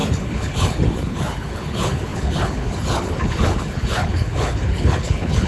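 Heritage wooden passenger carriages rolling slowly over a level crossing. Their wheels clack about twice a second over a low, steady rumble.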